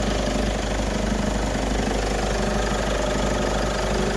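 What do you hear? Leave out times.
2007 Kia Sportage's 2.7-litre V6 petrol engine idling steadily, heard with the hood open.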